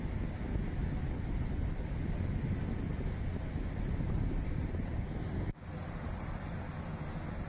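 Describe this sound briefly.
Steady wind noise on the microphone on the open deck of a moving ferry, a low, even rush.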